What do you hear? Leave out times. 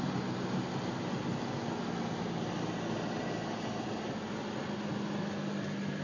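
A car's engine hums steadily with tyre and road noise on a snow-covered street, heard from inside the car.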